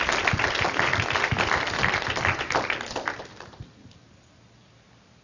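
Audience applauding, a dense patter of clapping that dies away about three seconds in.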